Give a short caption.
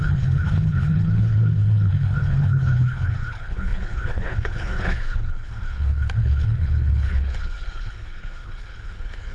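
Skateboard wheels rolling fast over asphalt: a continuous low rumble with wind buffeting the microphone, picked up close to the ground.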